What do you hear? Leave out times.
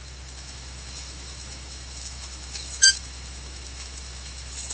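Sparse, quiet crafting sounds over near silence.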